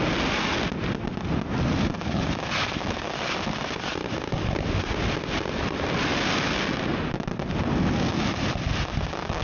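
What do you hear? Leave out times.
Aerial fireworks display: a dense, unbroken barrage of bangs and crackling bursts that never pauses.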